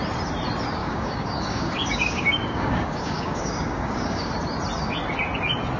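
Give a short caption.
Small birds chirping in short, scattered calls over a steady background hiss.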